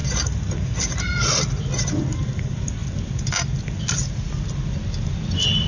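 Tilapia being scaled and cut against the blade of a boti: irregular scratchy scrapes and clicks of fish and scales on the metal, with a couple of sharper clicks a little before and after the middle, over a steady low hum.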